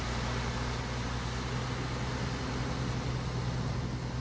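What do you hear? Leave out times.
Caterpillar C12 inline-six turbo diesel of a dump truck running steadily as the truck drives, a deep, even engine note.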